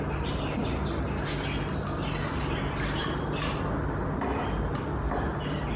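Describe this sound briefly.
Silicone spatula stirring and scraping a thin butter and hot-sauce mixture around a nonstick pan: soft scrapes and taps with a few short squeaks.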